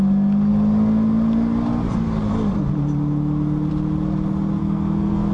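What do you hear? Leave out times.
Subaru engine of a VW Beetle drag car heard from inside the cabin.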